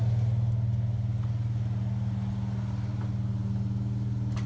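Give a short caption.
Chrysler 300 running at a steady idle shortly after a cold start, its exhaust going through Flowmaster Super 10 mufflers.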